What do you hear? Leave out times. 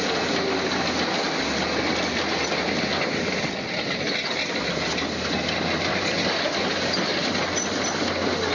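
Heavy diesel construction machinery working: a loud, steady engine whose pitch wanders up and down.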